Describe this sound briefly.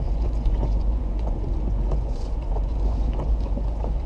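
Jeep Wrangler JK driving slowly along a muddy dirt trail, heard from inside the cabin: a steady low rumble of engine, drivetrain and tyres, with scattered small clicks and knocks.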